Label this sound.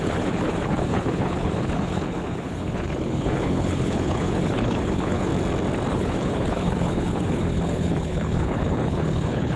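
motorcycle engine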